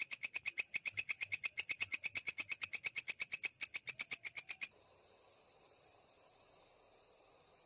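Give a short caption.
Walang kecek katydid (green bush cricket) calling: a fast, even train of sharp, high-pitched clicks.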